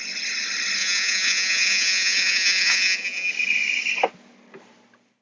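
A long draw on a vape mod: a steady hiss of e-liquid vaporizing on the atomizer coil as air is pulled through, lasting about four seconds and ending with a click.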